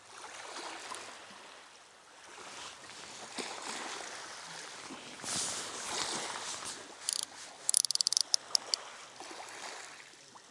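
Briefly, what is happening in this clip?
Small waves washing up and drawing back over a shingle beach, swelling and easing in surges.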